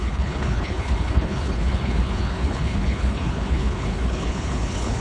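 Steady low rumble of idling diesel locomotives, with wind buffeting the microphone.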